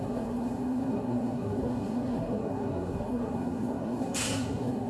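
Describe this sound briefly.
A steady low machine hum.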